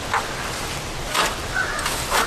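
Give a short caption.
Sharp, irregular clicks and knocks from a stepladder being handled and set down, about six in all.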